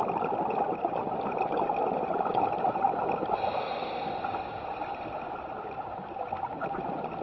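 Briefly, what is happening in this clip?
Underwater scuba dive ambience.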